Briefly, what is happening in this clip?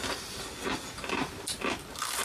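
Eating sounds: crunchy bites and chewing of garlic bread and fried food, with irregular rustling and crinkling as food is picked from a foil tray.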